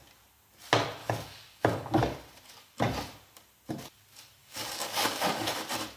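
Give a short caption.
Rubber-gloved hands sweeping and rubbing loose black crumbly material and shavings across a wooden tabletop.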